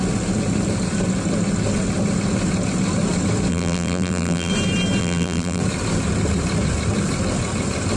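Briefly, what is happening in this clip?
Engine of a river vehicle ferry running under way with a steady low drone.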